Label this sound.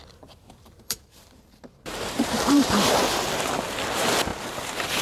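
tent fabric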